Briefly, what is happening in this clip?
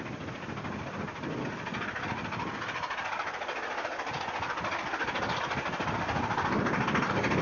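Double-headed steam train working toward the listener, its exhaust and running noise growing steadily louder as it approaches.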